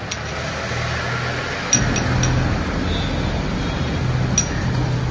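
Light metallic clinks of hand tools against engine parts, a handful of sharp ticks spread out over a low steady hum, while the camshaft sprocket of a Fiat 1.3 Multijet engine is being taken off.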